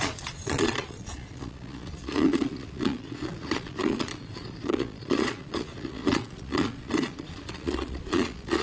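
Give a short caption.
Close-miked biting and chewing of hard white ice.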